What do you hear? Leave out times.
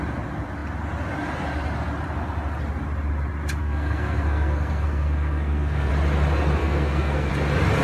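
2002 Toyota 4Runner's 3.4-litre V6 engine running at low revs as the SUV crawls up a rocky dirt trail, growing steadily louder as it comes close, with its tyres rolling over loose gravel.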